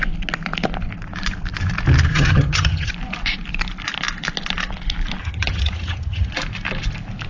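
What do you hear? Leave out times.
Three kittens crunching dry cat kibble from an enamel plate, close up: a dense, continuous patter of small crunches and clicks, with a few dull low thumps.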